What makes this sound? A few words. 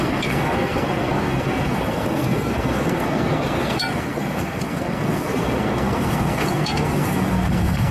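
road traffic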